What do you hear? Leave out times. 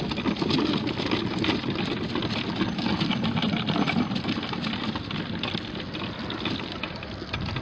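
Wheels of a homemade dog drafting wagon rolling over asphalt as the dog pulls it.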